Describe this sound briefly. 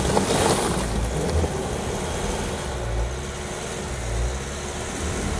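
Volkswagen Amarok pickup's engine revving up and down as it churns through deep snow and mud, its tyres throwing snow.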